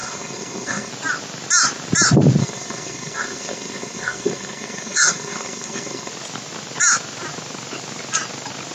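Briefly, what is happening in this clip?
Crows cawing: about eight short, single caws spaced irregularly, a couple coming in quick pairs.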